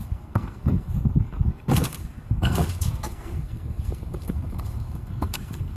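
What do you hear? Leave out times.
A basketball bouncing on an asphalt street as it is dribbled.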